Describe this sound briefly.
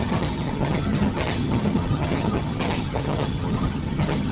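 Sinhagad Express passenger coach running at speed, heard from its window: a steady rumble of wheels on rail with frequent, uneven clicks as the wheels pass over rail joints.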